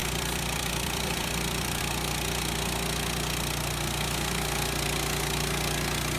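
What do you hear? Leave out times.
Woodland Mills portable bandsaw mill running, its gas engine driving the band blade through a log with a steady high hiss of cutting.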